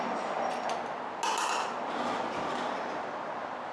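Metal parts of a corroded battery hold-down clamp clinking as it is taken apart, with one loud short clatter about one and a half seconds in as its long bolt is set down on a metal tool cart, over a steady shop background hum.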